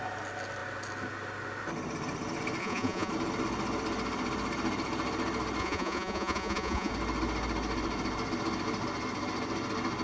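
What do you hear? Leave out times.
Bench pillar drill running, its twist drill boring through the steel of a lathe drive dog.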